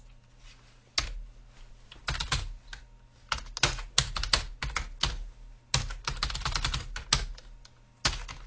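Typing on a computer keyboard: irregular runs of key clicks, which start in earnest about a second in.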